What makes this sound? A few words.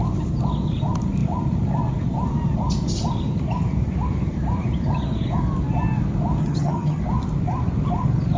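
animal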